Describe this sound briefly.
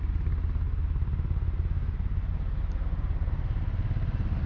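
A steady low rumble, like a running engine, that carries on without a break.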